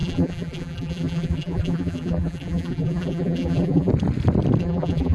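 Wind buffeting the microphone of a camera moving at speed, with a dense, unsteady rumble from travelling over a dirt road.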